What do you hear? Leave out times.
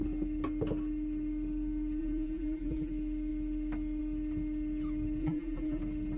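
Fishing boat machinery running with a steady, even hum.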